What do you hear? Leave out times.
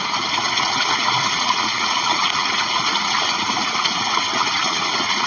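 Small stream spilling over a boulder in a low waterfall: a steady, even splashing flow of water.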